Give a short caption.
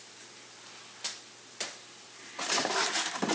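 Used tea bags landing and slapping on a laminate kitchen worktop: scattered single taps and clicks.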